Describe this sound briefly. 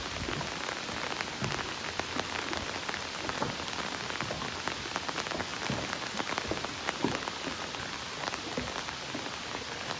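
Steady rain falling, a dense even hiss dotted with countless small drop ticks.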